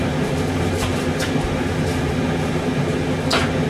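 Steady hum of a fan running in the kitchen, with a few faint ticks and one sharper click about three and a half seconds in.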